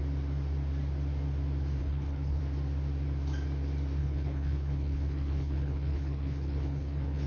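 Steady low diesel hum from a passenger train standing still, its engine idling with no change in pitch.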